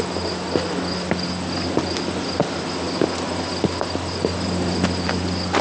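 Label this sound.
insects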